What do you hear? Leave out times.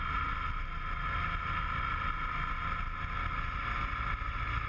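A vehicle's engine running at steady cruising speed with constant road and wind noise, picked up by a camera mounted on the vehicle.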